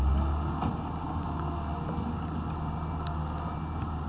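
Wheeled excavator's diesel engine running steadily while its hydraulic boom and bucket dig, with a few faint light ticks.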